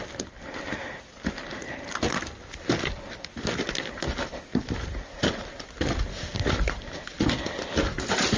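A hiker's footsteps crunching on rocky desert ground, an uneven step about every half second.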